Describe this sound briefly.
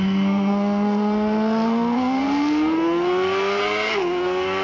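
Inline-four sport motorcycle engine heard from on board with wind rush.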